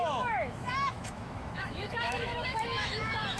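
Raised voices calling and shouting across a soccer field, several overlapping in short bursts, over a steady low rumble.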